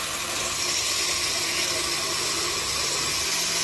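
Countertop blender running steadily, its motor humming as it blends a jar of whole berries.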